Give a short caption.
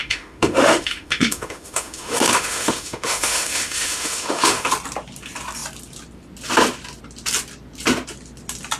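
Hands handling trading cards, with scattered light clicks.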